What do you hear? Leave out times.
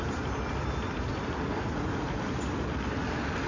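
Steady low rumble of city street traffic.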